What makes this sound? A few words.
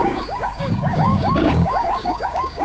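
zebra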